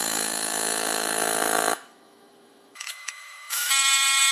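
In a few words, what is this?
TIG welder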